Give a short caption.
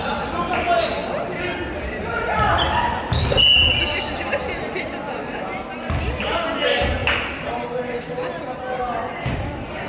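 A basketball bouncing on a wooden gym floor, repeated low knocks echoing in a large sports hall, under the voices of players and spectators.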